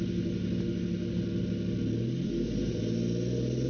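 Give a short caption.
Turbocharged Toyota 1JZ VVTi inline-six swapped into a Nissan 240SX, idling steadily.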